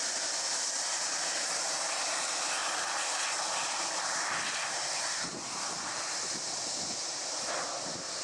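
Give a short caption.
Boeing 757's jet engines running at taxi power as the airliner rolls past and turns, a steady high hiss with a faint whine.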